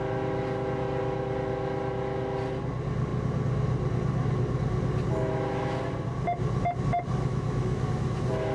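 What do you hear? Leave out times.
Locomotive air horn sounding the grade-crossing signal, heard from inside the cab: two long blasts, a short one.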